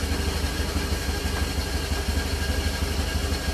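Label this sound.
scooter engine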